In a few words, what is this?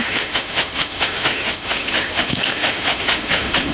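litter sifter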